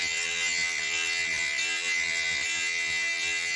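Parkside PGS 500 A1 500 W brushed die grinder running with a cone-shaped abrasive bit against car body sheet metal, giving a steady high motor whine.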